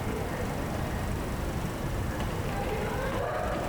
Ascolto il tuo cuore, città. I listen to your heart, city. Several chapters **SCROLL DOWN FOR ALL RECORDINGS** - Round midnight with sequencer and LOL in background
"Round midnight with sequencer and LOL in background in the time of COVID19" Soundscape
Chapter XCI of Ascolto il tuo cuore, città. I listen to your heart, city
Friday, May 29th 2020, eighty days after (but day twenty-six of Phase II and day thirteen of Phase IIB and day seven of Phase IIC) of emergency disposition due to the epidemic of COVID19.
Start at 11:57 p.m. end at 00:01 a.m. duration of recording 33’42”